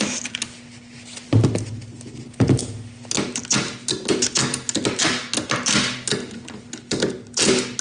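Milwaukee stubby cordless impact wrench snugging up wheel lug nuts: a run of sharp, irregular clicks and knocks from the tool and socket working on the nuts.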